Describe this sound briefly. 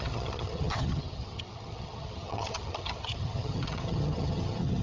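Modified Nerf Hammershot, fitted with a 5 kg spring plus its stock spring, firing foam darts.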